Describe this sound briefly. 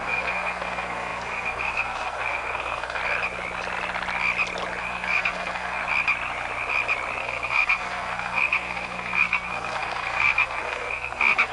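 A chorus of many frogs calling, a dense mass of overlapping short chirps.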